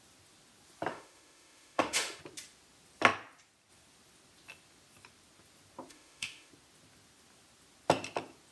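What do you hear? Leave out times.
Wooden rolling pin rolling out bread dough on a table, with irregular knocks and clacks of wood against the work surface and a few louder ones among them.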